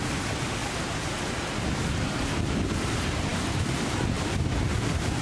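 Heavy rain and gusting wind in a thunderstorm, with wind buffeting the microphone: a loud, steady rushing noise.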